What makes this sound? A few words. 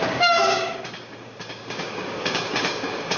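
freight train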